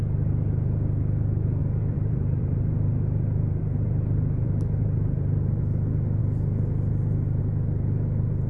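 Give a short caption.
Low, steady rumble inside a car waiting at a traffic light.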